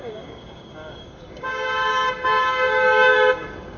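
Car horn honking twice, about one and a half seconds in: a short blast, then a longer one lasting about a second.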